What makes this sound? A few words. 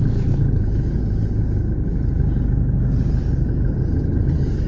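car interior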